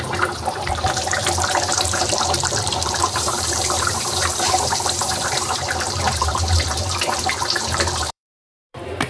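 Shahi paneer gravy bubbling in a metal kadhai on the stove: a dense, steady crackle of small bubbles bursting, over a low hum. The sound cuts out completely for about half a second near the end.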